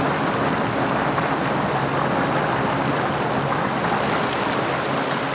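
Mountain stream tumbling over ice-coated rocks: a steady rush and splash of running water.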